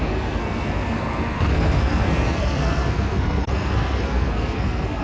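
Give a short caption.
Street traffic noise: a steady rumble and hiss of passing vehicles.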